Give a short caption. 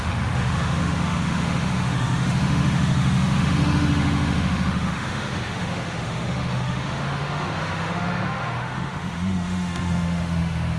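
Supercar engines driving by on a city street, one car after another, their low engine notes rising and falling against traffic noise.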